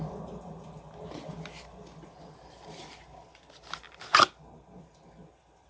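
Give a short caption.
Sig P365 pistol being handled in a hard plastic holster: a low rubbing of pistol against holster.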